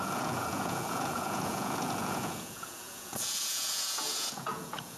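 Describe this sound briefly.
Industrial polishing machine running through a working cycle: a steady mechanical running noise with several loud hissing bursts.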